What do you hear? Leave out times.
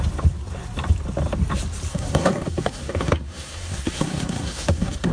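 Hands working at the steering column: clicks, knocks and rattles as the steering hub's 14 mm nut is threaded back onto the shaft, over a steady low rumble.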